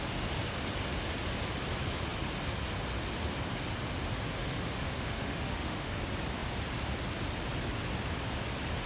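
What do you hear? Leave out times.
River water pouring over a low concrete weir and churning in the whitewater below: a steady, unbroken rush.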